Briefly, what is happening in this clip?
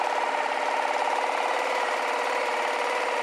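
Boat motor running steadily at a constant speed, a fast even drone with no change in pitch.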